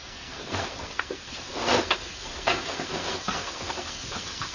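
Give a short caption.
A large fabric cover rustling and brushing as it is pulled over a table and tucked in, in a steady run of irregular crinkles and scrapes.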